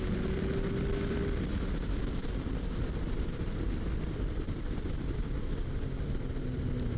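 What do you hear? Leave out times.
Motorcycle engine running under way.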